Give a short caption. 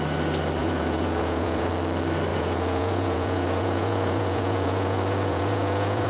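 Cabin drone of a Boeing 737-700's engines at taxi power, heard from a window seat over the wing: a steady low hum with fainter steady tones above it and a soft rushing background.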